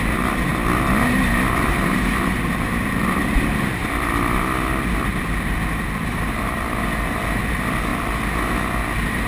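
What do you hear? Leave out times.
Dirt bike engine running under the rider, its revs rising and falling, with a low wind rumble on the camera.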